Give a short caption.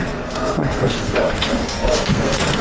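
A basset hound moving about on a hardwood floor, its claws tapping irregularly, with a few soft whimpers.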